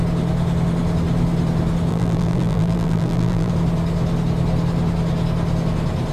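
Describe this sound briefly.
The diesel engine of a 2004 Solaris Urbino II 18 articulated bus running steadily at idle, a low, even drone.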